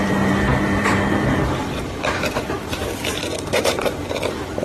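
Scattered light clicks, taps and rustling of hands working at a container and its lid. A faint steady hum stops about one and a half seconds in.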